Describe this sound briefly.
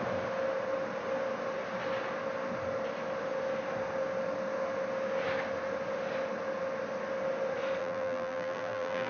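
A steady mechanical hum with a constant tone, the ice rink's building machinery, under scattered clacks of hockey sticks and puck and scraping skates from play on the ice.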